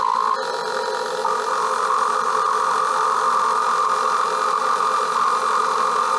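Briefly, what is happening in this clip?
Atlas metal lathe running while its tool turns down an aluminum blank: a steady hum.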